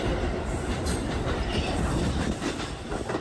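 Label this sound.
subway train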